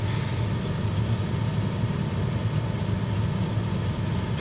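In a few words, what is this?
frying pan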